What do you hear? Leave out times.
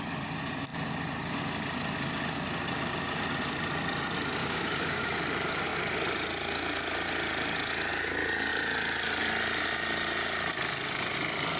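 Balwaan Power Reaper's 5 HP air-cooled diesel engine running steadily under load as the reaper cuts wheat, growing steadily louder as the machine comes close.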